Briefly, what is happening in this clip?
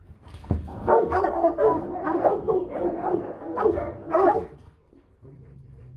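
Rottweilers barking fiercely: threat barking in rapid volleys.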